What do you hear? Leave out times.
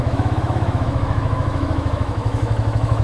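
Yamaha FZ-S motorcycle's single-cylinder engine idling, a steady fast pulse.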